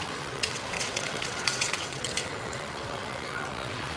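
Crisp batter of deep-fried chicken crackling as the piece is held and torn by hand: a scatter of short, sharp crackles.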